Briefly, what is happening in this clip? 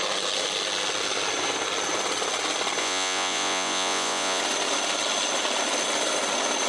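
HAL Chetak (Alouette III-type) helicopter coming in low: a steady high turbine whine over the rotor noise, growing gradually louder as it nears.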